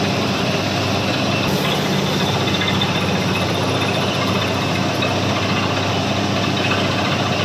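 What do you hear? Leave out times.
Truck-mounted borewell drilling rig running steadily and loud, its heavy engine giving a dense, even mechanical noise with a steady low hum.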